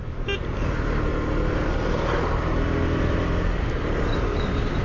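KTM Duke 250's single-cylinder engine running steadily while the motorcycle is ridden along the road, under a loud, even rush of wind noise over the microphone. A short click about half a second in.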